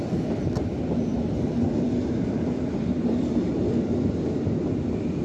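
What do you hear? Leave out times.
Electric multiple unit passenger train passing close by at speed: a loud, steady rumble of its wheels on the rails.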